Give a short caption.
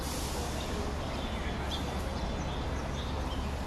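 Steady low rumble of outdoor urban background noise with a few brief high bird chirps.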